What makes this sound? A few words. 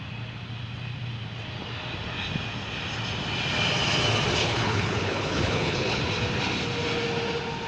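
jet airliner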